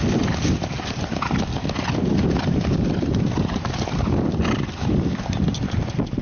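Hoofbeats of horses cantering across soft grass pasture, a continuous run of dull irregular hoof strikes.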